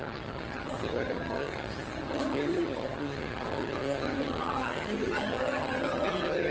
Le Passage, Tunis, Tunesien - tunis, ticket seller
At the entrance of the shopping mall. The sound of the voice of a ticket seller.
international city scapes - social ambiences and topographic field recordings
2 May, ~18:00